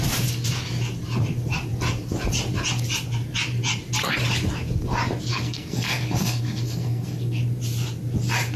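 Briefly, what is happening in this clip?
Two miniature schnauzers play-fighting: dog whimpers and breathing over many quick clicks and scuffles.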